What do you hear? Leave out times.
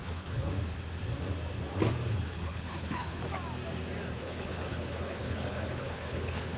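A steady low engine drone running at an even pitch throughout.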